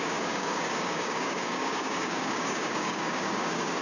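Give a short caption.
Mark VII rollover car wash spraying water over the car, with its pump and motors running: a loud, steady rushing hiss.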